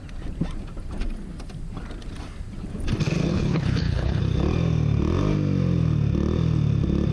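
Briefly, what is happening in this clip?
Hero Honda single-cylinder motorcycle with an M4 exhaust and no dB killer.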